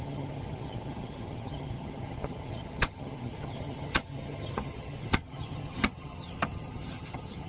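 Chef's knife chopping an onion on a wooden cutting board: about half a dozen sharp knocks, roughly half a second to a second apart, starting about two and a half seconds in, over a steady low background hum.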